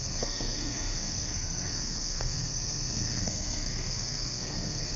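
Steady high-pitched chorus of night insects, with a few faint scattered ticks.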